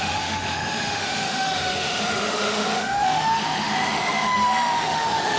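Emergency vehicle siren in a slow wail, its pitch sinking gently, then rising again from about three seconds in and falling away, over the steady noise of street traffic.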